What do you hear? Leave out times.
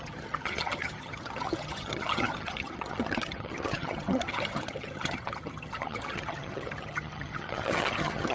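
Shallow seawater sloshing and lapping around shore rocks. Scattered sharp clicks and scrapes run through it as shells are handled against the rock.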